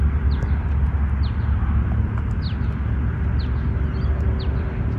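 A bird gives short chirps that fall in pitch, about once a second, over a steady low rumble.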